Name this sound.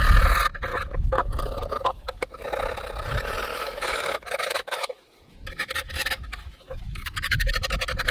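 metal scraping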